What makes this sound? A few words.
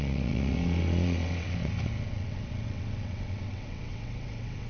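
motorcycle engine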